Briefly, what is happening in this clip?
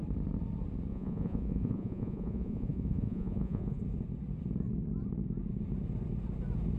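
Atlas V rocket's launch roar reaching the spectators: a loud, steady deep rumble.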